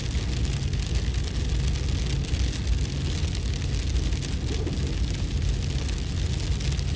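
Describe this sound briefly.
Steady, unbroken storm noise: a deep wind rumble under a fine, even patter of hail.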